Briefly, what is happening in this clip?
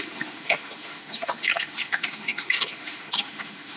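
Fingers handling a wire paper clip and thread.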